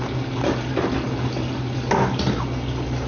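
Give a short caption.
Close-miked wet chewing and mouth sounds of eating abalone rice porridge.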